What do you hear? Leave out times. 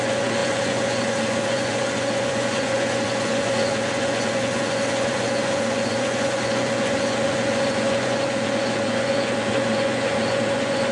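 Clausing metal lathe starting up and running at steady speed with a three-jaw chuck spinning, a steady whine from its drive over a low hum.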